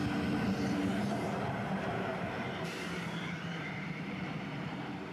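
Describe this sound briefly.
JNR Class C62 steam locomotive moving under steam, with a steady hiss of escaping steam over a low hum.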